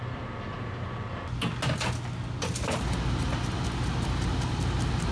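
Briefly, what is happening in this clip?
Kitchen ambience at a crepe stall: a steady low machine hum.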